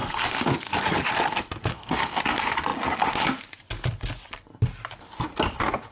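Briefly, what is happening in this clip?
Cardboard trading-card hobby box being handled and its packs taken out onto the table.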